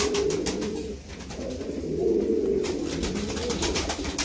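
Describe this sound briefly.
Domestic pigeons cooing steadily, several overlapping coos running on without a break, with a few short bursts of noise in between.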